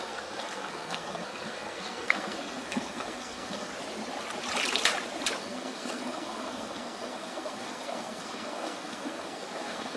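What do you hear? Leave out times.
Stream water running steadily, with scattered splashes and clicks as hands wash chillies in the water.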